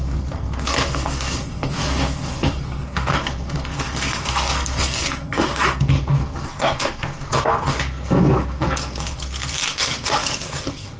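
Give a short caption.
A 2015-16 Upper Deck SPx hockey card box being opened and its foil-wrapped packs handled and set down.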